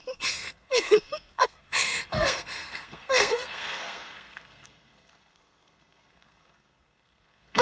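A young woman's short, breathless gasps and cries, several in quick succession, with a low thump about two seconds in and a rush of noise that fades out soon after. The last few seconds are nearly silent.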